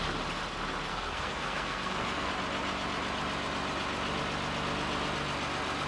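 Mercedes-Benz 300D diesel engine idling steadily, freshly started, heard from inside the truck's cab.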